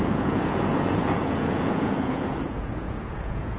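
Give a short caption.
Steady roar of dense road traffic.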